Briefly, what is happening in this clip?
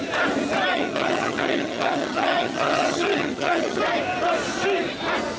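A large crowd of mikoshi bearers chanting "wasshoi" together as they carry the portable shrine. The shouts repeat in a steady rhythm over the general noise of the crowd.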